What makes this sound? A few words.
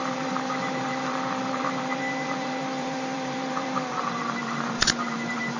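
mouse click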